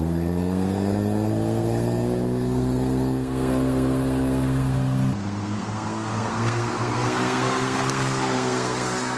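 2014 Ford Focus ST's turbocharged 2.0-litre four-cylinder engine heard through a MagnaFlow cat-back exhaust, rising in pitch as the car accelerates, then holding steady. About five and a half seconds in there is a cut: the engine becomes fainter under a rush of road noise and climbs in pitch again.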